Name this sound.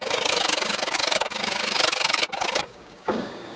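pulley hub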